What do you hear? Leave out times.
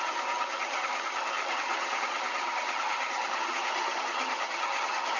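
Metal lathe running, turning down an aluminum bar, with a steady whine from its motor and gears.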